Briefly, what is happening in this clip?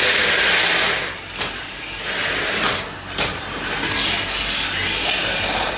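Metal being worked by hand tools and machinery: a harsh scraping and rubbing that swells and fades, with many short clicks and knocks.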